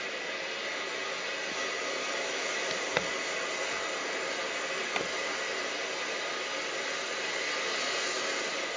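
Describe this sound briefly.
Water running and splashing into a bathtub, a loud gushing rush.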